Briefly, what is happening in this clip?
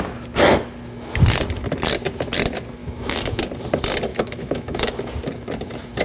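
Hand ratchet wrench with a long extension clicking as it tightens the bumper bolts. A few single clicks come first.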